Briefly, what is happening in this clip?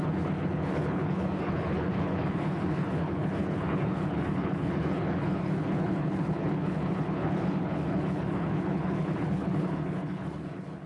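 Fishing vessel's diesel engine droning steadily, with water rushing and churning along the hull.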